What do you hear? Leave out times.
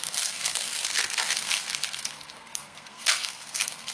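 Plastic bubble wrap crinkling and crackling as it is cut open with a knife and pulled off a small cardboard box, with many sharp crackles.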